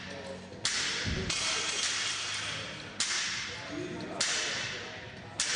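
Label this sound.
gym equipment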